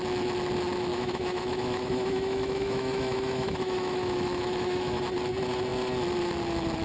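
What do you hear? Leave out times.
Racing sport bike's engine heard from on board, with heavy wind rush.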